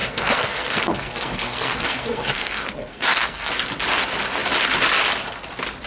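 Plastic folders, loose papers and a crinkly plastic bag being gathered up off the floor: faint rustling and crinkling, loudest a little after three seconds in.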